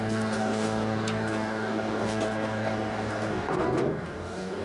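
Steady hum of the Masterbuilt Gravity Series 1050 smoker's fan running, with a brief metallic clatter about four seconds in as the cast-iron Dutch oven lid is lifted off the pot.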